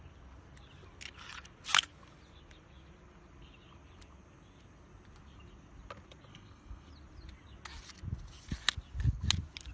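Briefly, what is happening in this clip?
Scattered sharp clicks and knocks of a telescopic fishing rod's sections and plastic tip cover being handled and collapsed.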